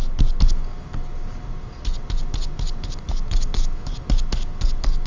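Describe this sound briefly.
A small paintbrush scratching paint onto paper in many short, soft strokes.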